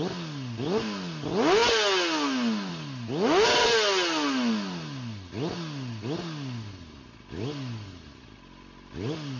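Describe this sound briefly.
An engine revving over and over.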